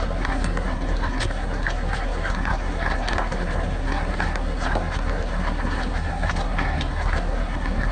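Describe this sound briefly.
Compact tractor's diesel engine running steadily at idle.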